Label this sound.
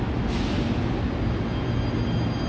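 metro train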